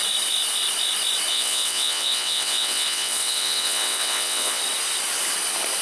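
Crickets chirping faintly: a high chirp repeated about four times a second, running into a short continuous trill a little past halfway, over a steady hiss.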